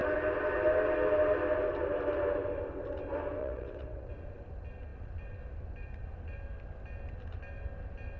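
Steam whistle of Grand Canyon Railway 2-8-2 Mikado No. 4960 blowing a chord of several tones: a blast of about three seconds, a faint short toot about three seconds in, and another blast starting near the end.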